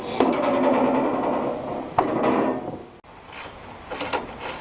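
Hand-tool work on the steel sawmill frame: two spells of rattling, scraping metal-on-metal and metal-on-wood clatter, the first about half a second in and the second just after two seconds, then a few short sharp clicks near the end.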